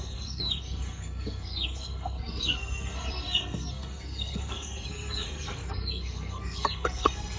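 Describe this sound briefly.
Chickens clucking repeatedly, with many short high chirps throughout, over a steady low hum.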